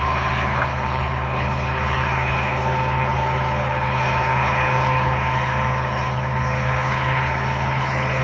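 EOS150 paramotor's two-stroke engine and propeller running at a steady pitch as the powered paraglider flies. The sound cuts off abruptly near the end.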